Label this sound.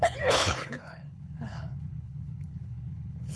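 sneeze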